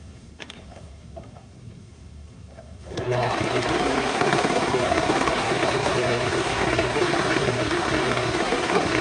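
A serger (overlock machine) starts about two and a half seconds in and runs at a steady speed, overlocking the side seam of a fabric-and-PUL bag as part of a chain. Before it starts there are only a few light clicks of the fabric being positioned under the presser foot.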